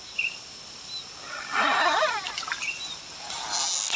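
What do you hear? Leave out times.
A few faint chirps.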